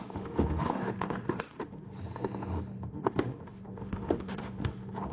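Irregular clicks, snips and crackles of scissors and a clear plastic packaging tray being handled as a toy figure is cut free and pulled out.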